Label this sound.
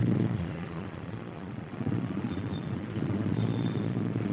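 engine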